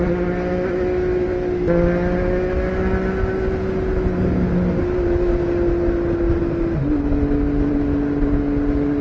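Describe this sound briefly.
2024 Triumph Street Triple 765 RS inline-three with a Racefit Growler full exhaust, pulling away and accelerating hard.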